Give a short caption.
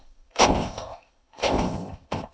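Peugeot 103 moped's two-stroke single-cylinder engine being pedal-started with no choke.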